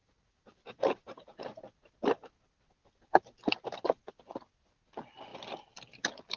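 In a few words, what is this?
dog chewing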